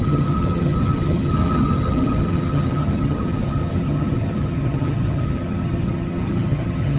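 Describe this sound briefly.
V set double-deck electric train rolling slowly past along the platform.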